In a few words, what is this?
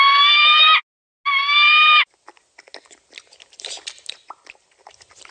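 hawk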